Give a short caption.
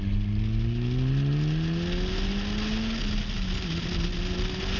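Car engine accelerating hard, its pitch climbing in long rises, holding steady.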